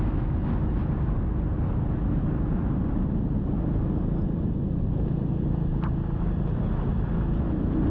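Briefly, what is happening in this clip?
Small motorcycle riding along a road: a steady engine drone mixed with heavy wind rumble on the microphone.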